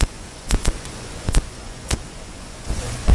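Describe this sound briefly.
About a dozen sharp, short clicks at irregular intervals, some in quick pairs, over faint background rustle.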